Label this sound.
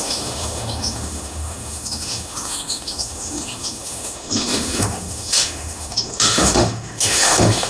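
spatula on pan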